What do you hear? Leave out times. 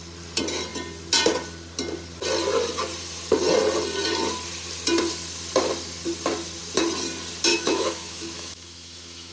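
Chicken pieces sizzling in hot oil and masala in an aluminium pot.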